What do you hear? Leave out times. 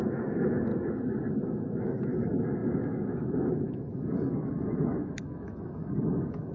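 Steady low rushing noise.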